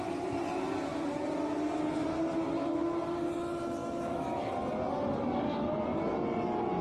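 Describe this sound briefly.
A pack of dwarf cars racing, their motorcycle engines running at high revs together. The sound is a loud, steady drone of overlapping engine notes, each pitch wavering up and down as the cars accelerate and lift.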